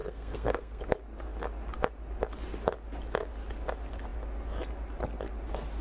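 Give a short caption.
Close-up biting and chewing of chocolate bars, many short crisp crunches and clicks.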